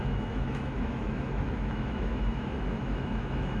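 A steady low hum under an even hiss, with no distinct events.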